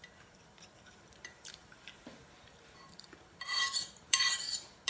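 Metal spoon scraping and clinking against a ceramic bowl while scooping rice. There are a few ringing clinks in the last second and a half, and before that only faint small clicks.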